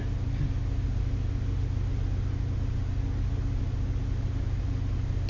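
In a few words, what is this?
cough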